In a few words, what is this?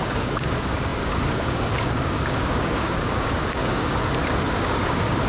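waterfall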